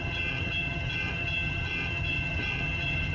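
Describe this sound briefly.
Norfolk Southern freight locomotive's multi-chime air horn sounding for a grade crossing over the low rumble of the approaching train.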